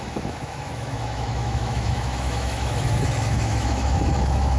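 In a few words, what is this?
car engine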